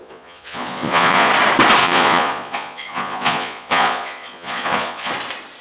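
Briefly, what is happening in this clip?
A run of irregular scuffs and scrapes from drywall taping: paper joint tape being handled and pressed onto a mudded seam.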